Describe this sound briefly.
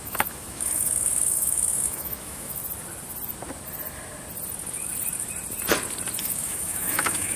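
Crickets chirping in the grass.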